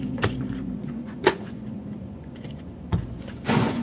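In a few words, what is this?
handling clicks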